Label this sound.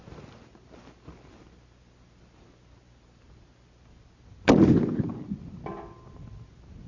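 rifle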